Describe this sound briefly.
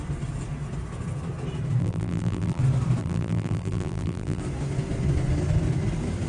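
Steady low engine hum, like a motor idling, with no distinct knocks or other events.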